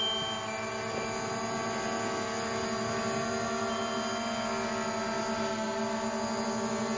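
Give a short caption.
Small quadcopter drone hovering, its propellers giving a steady multi-toned whine.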